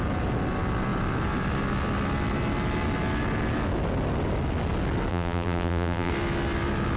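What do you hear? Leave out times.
1995 Ducati 748 SP's 90° V-twin running through a 50mm Termignoni race exhaust while being ridden, with wind rushing past. The engine note rises and falls with the throttle.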